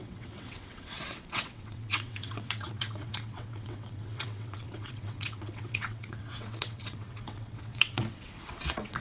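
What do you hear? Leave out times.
Close-up eating of large prawns: irregular crunchy bites and chewing clicks.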